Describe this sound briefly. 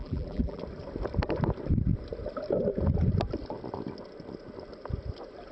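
Muffled underwater water noise picked up by a snorkeler's camera.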